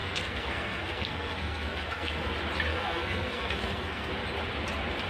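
Eating by hand: faint scattered clicks and smacks of chewing and fingers picking apart cooked fish and rice, over a steady background hum.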